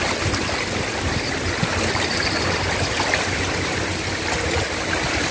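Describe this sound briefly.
Small waves washing in shallow sea water with wind on the microphone, over a steady low hum.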